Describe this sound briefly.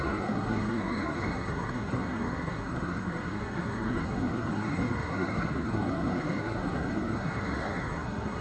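Electric motor and pusher propeller of a Bixler foam RC plane whining in flight.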